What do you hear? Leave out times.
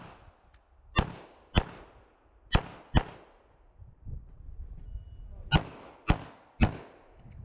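Sig Sauer 1911 MAX .45 ACP pistol firing about ten shots, mostly in quick pairs (double taps), with pauses between the pairs as targets are engaged.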